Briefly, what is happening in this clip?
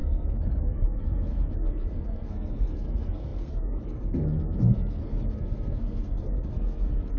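Steady low rumble and hiss of a car driving on a rain-soaked road, heard from inside the cabin.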